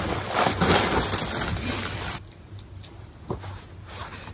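Sweatshirt fabric rustling and brushing as the garment is pulled on over the head. It stops abruptly about halfway through, leaving a few faint soft taps.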